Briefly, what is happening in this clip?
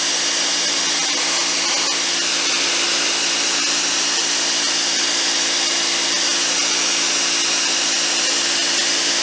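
1800-watt, 2300 psi electric pressure washer running steadily, its motor and pump humming with a high whine under the hiss of a 15-degree fan of water spraying onto a mossy wooden deck.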